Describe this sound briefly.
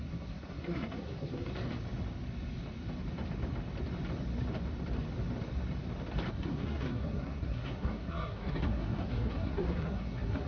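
Narrow-gauge steam locomotive and train running, with a steady hiss of steam and scattered clanks and knocks from the wheels and couplings on the rails.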